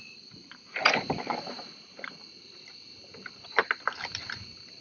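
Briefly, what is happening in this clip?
Steady high-pitched insect chorus, with several short rustling and scraping noises over it.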